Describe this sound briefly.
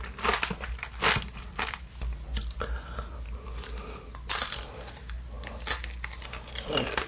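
Close-up crunching and chewing of tangerine tanghulu: the hard candied-sugar shell cracks in a rapid, irregular run of crisp crackles as the coated tangerine is bitten and chewed.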